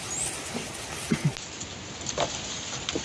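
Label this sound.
bamboo floor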